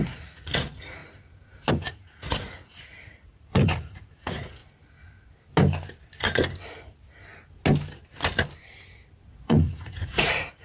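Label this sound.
impacts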